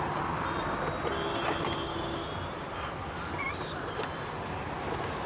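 Plastic clicks and a short creak from a Maruti Swift's gear-lever console trim being worked loose by hand, with two sharp snaps close together about two seconds in, over a steady background noise.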